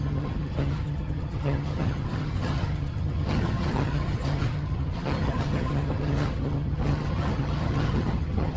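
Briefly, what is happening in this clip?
Passenger train running along the track, heard from its rear observation carriage: a steady rumble of wheels on the rails.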